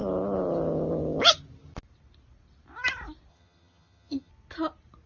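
Domestic cat giving a long, wavering yowl that sinks in pitch for about two seconds and ends abruptly. After a short quiet, a short meow follows, then two brief fainter cat calls.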